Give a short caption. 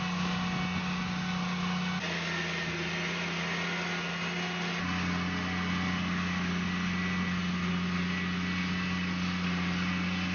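Diesel engine of a tracked Bron drainage plow running steadily with a low hum as it pulls the plow through the ground laying drain pipe.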